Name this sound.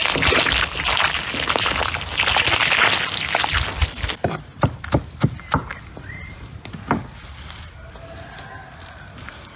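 water, knife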